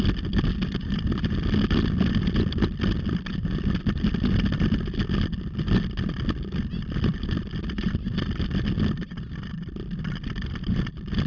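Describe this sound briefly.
Loud, steady rumble of wind buffeting the microphone and bicycle tyres rolling on a gravel road, heard from a camera on the handlebars of a bike being pulled along fast by a sled dog.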